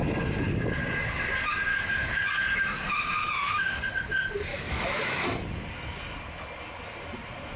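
Kanto Railway KiHa 2100-series diesel railcar pulling into a station and stopping. The rumble of the running train is followed by a high brake squeal for a few seconds and a short hiss of air about four and a half seconds in. The diesel then idles quietly at a standstill.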